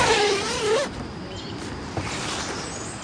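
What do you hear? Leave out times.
Riverside morning ambience.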